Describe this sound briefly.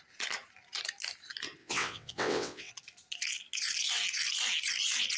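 Crinkling and rustling of Kinder Joy eggs' foil wrappers as hands handle them in a pile, coming in irregular bursts with a few sharp clicks between.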